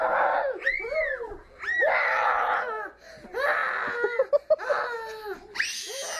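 Children shrieking during rough play-wrestling: a run of about six high-pitched screams, each about a second long, rising and falling in pitch.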